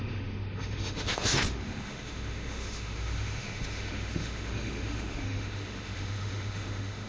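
Steady low rumble, with a brief loud crackle about one and a half seconds in.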